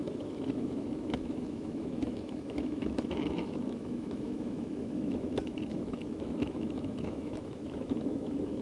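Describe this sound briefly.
Model diesel multiple unit train running along the track, heard from on board: a steady rumble with scattered light clicks as the wheels cross rail joints and pointwork.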